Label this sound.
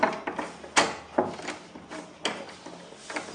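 knocking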